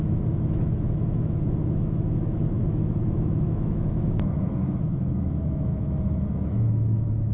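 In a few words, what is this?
machine hum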